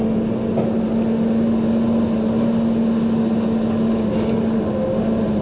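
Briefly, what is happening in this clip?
Diesel engine of a Tigercat knuckleboom log loader running steadily at high revs as the boom works.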